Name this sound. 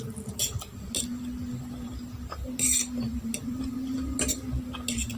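fork on plate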